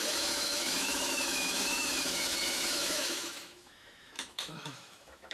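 Electric sewing machine running steadily for about three and a half seconds as it stitches a seam, then stopping. A few sharp clicks follow near the end.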